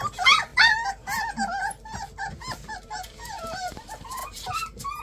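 A litter of three-to-four-week-old puppies whining and yipping: many short, high-pitched squeaks that overlap, several a second.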